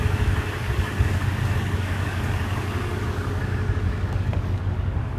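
A vehicle engine idling steadily with a low hum.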